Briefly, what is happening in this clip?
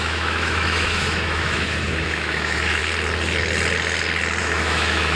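Massey Ferguson 8480 tractor's six-cylinder diesel engine running steadily under the heavy load of pulling an eight-furrow Kverneland plough, growing gradually louder as it comes closer.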